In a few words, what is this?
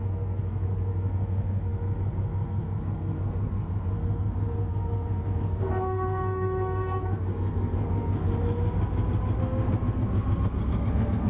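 diesel locomotive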